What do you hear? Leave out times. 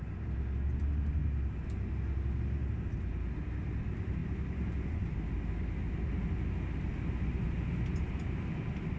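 Volvo FH 540 truck's 13-litre straight-six diesel, heard inside the cab.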